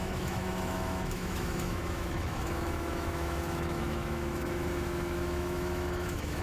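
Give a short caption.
Triumph Spitfire race car's four-cylinder engine heard from on board, held at high revs.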